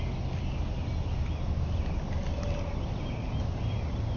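Outdoor ambience: a steady low rumble of wind on the microphone, with faint, short bird chirps over it.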